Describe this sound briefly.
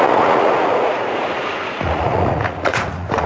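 Artillery shell explosion.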